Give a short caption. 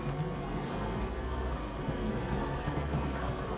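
Toyota car's engine idling, heard inside the cabin as a steady low hum.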